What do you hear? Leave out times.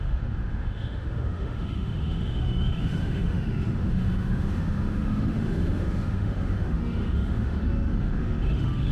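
Steady traffic noise from motor vehicles on a busy street, a continuous low rumble. Short high-pitched sounds come and go over it.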